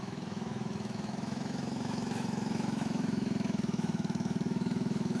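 A small engine running steadily, a low pulsing drone that grows louder and then drops away right at the end.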